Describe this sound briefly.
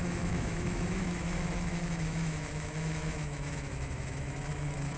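Quadcopter's electric motors and propellers humming steadily, heard from on board.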